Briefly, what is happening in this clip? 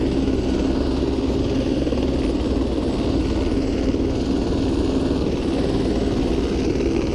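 Helicopter engine and rotor running steadily, a loud unbroken drone.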